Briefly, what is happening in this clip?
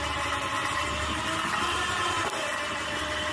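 Bravex 12-volt electric winch motor whining under load as it reels in its line and pulls a UTV up a ramp, the pitch sagging and recovering in slow waves.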